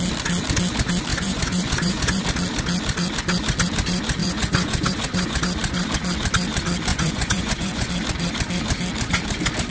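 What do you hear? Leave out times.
A circa-1930 Takahashi Works SYOKI 3.5 hp single-cylinder stationary petroleum engine running steadily, with a rapid, even mechanical clatter.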